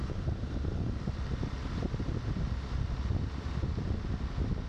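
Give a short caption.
Wind rushing over the microphone of a motorcycle at highway speed, a steady low rumble with the engine droning underneath.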